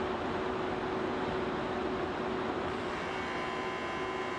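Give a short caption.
Train noise at a railway station.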